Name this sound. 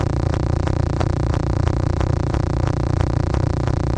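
drone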